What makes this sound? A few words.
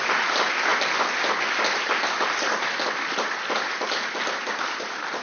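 applause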